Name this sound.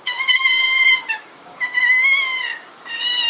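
otter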